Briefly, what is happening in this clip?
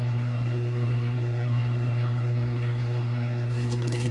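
A steady low hum.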